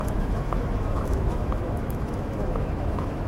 Rue de Siam, Brest, France - Brest tramway passing
Modern tramway, passing, pedestrians
Passage d’un tramway moderne, piétons